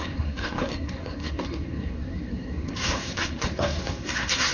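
Paper rustling and brushing as a picture book's pages are handled and turned, getting busier in the last couple of seconds, with one sharp tap a little under four seconds in that is the loudest sound.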